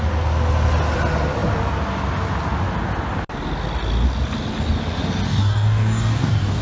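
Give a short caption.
Heavy diesel dump truck engines pulling away under load, one after another.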